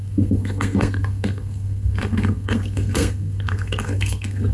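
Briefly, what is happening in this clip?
A padlock and its key being handled and fitted onto a leather handbag's metal turn-lock clasp: scattered small metal clicks and taps with soft handling in between.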